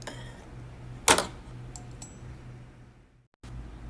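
A single sharp click about a second in, from the needle holder or suture scissors at the stitch on a dental model, over a low steady hum; the sound drops out briefly near the end.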